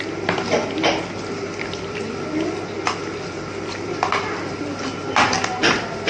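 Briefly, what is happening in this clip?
Hand working marinated chicken pieces in a plastic tub.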